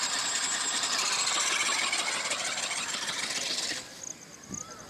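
Model ornithopter's motor and wing-flapping mechanism running in flight: a steady buzzing whir with a fine rapid clatter, which cuts off suddenly about four seconds in as the ornithopter comes down on the grass.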